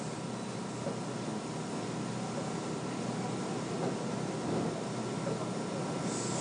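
Interior sound of a Kintetsu 9200 series electric train with field-chopper control: a steady rumble and hum, with a faint steady whine above it.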